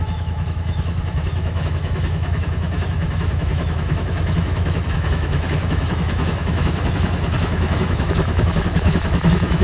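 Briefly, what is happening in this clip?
GWR 57xx-class 0-6-0 pannier tank steam locomotive working toward the listener, its exhaust beats a quick steady chuffing that grows louder as it approaches.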